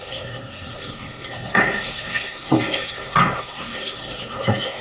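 Spatula stirring chicken in cream sauce in a karahi: faint sizzling, with a few sharp knocks of the spatula against the pan, the loudest about one and a half seconds in.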